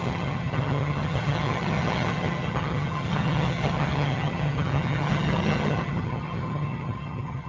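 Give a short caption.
Train running on the tracks.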